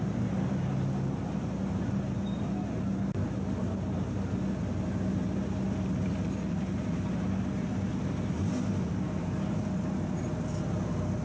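Ferrari F40's twin-turbo V8 running steadily at low revs as the car creeps forward, a deep even engine note with no revving.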